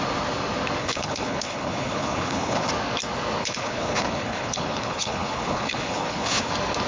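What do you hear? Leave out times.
Sharp metallic clicks and clinks of a steel plane iron and metal sharpening jig being handled, fitted and adjusted on a sharpening machine's jig bar, about fifteen scattered irregularly, over a steady low background noise.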